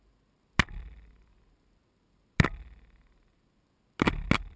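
A gull knocking at a GoPro's waterproof housing from point-blank range: four sharp knocks, the last two in quick succession, each dying away over about half a second.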